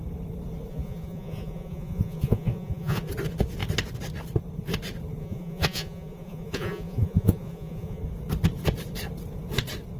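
Kitchen knife slicing a raw potato: irregular sharp taps as the blade cuts through, starting about two and a half seconds in, over a low steady hum.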